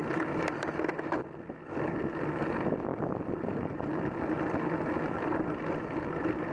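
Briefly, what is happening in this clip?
Wind buffeting the microphone of a camera mounted on a moving road bike, over steady road and bike rattle.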